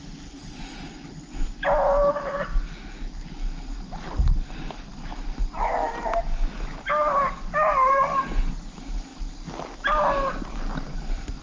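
Beagles baying while running a rabbit's track: five drawn-out, bending bawls of about half a second each, three of them close together in the middle.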